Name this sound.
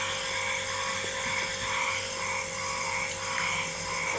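frog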